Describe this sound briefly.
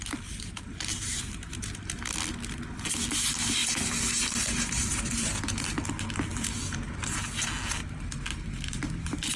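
A small sheet of origami paper being folded by hand, its corners brought in to the centre and creased down: faint, irregular paper rustling and crinkling with short, sharper crackles as the folds are pressed.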